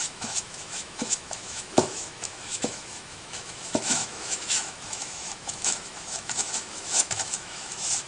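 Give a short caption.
A brush spreading wet Mod Podge over paper cutouts on a canvas: faint repeated scratchy strokes, with a few light taps.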